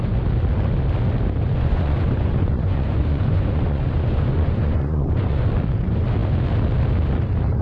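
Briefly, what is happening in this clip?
Steady, deep wind rumble buffeting the microphone of a camera riding on a Yamaha XMAX 250 maxi-scooter at road speed, with the hiss of the moving ride beneath it.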